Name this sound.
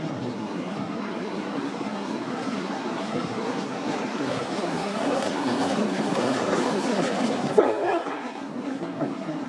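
train horn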